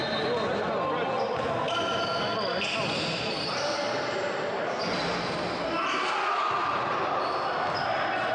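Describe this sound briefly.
Basketball bouncing on a hardwood gym floor during play, with players' voices echoing in the large hall.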